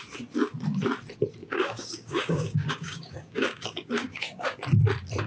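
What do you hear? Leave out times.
Close-up crunching and chewing of crispy deep-fried pork intestine (chicharon bulaklak): dense, irregular crackly crunches throughout.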